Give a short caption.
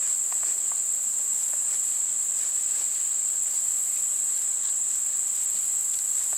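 Steady, high-pitched chorus of insects such as crickets.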